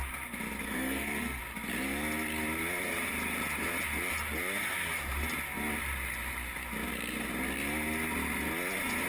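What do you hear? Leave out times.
Dirt bike engine revving up and down over and over as the throttle is worked along a trail.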